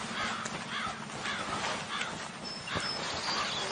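Crows cawing repeatedly, about two calls a second, over a steady outdoor background.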